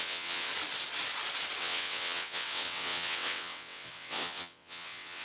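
Plastic bag and sheets of craft vinyl crinkling and rustling as they are unpacked and handled, with a short lull a little before the end.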